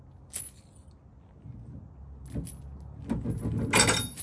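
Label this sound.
power cord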